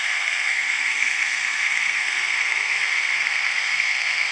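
Model Moyse shunting locomotive rolling slowly with its onboard sound running, heard mostly as a steady hiss, with a faint whine that rises in pitch around the middle.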